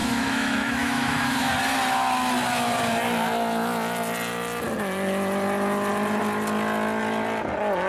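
Hill-climb race car's engine running hard up the course. Its pitch sinks gradually, then drops abruptly about four and a half seconds in and shifts again near the end.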